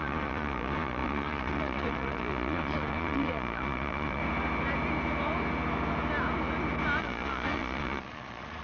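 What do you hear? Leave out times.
Steady machine drone of fire-engine motors and pumps running at a building fire, with distant voices calling out now and then.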